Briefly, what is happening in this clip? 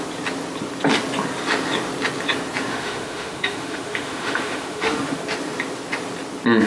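Chewing a mouthful of romaine lettuce salad, heard as scattered small crunches and wet mouth clicks.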